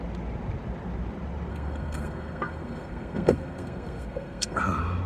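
Low steady rumble inside a parked car's cabin, with two short sharp clicks about three and a half and four and a half seconds in.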